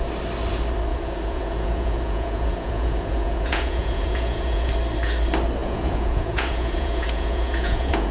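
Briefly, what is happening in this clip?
A 100-joule LaserStar iWeld jewelry laser welder fires single pulses that fuse gold welding wire onto a worn ring prong.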